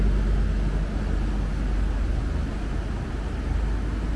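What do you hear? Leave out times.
Two vehicles drive past over a steady rush of water from the swollen, flooded stream.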